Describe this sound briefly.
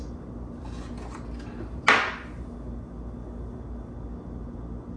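Two brief handling noises as things are set down and moved on a table.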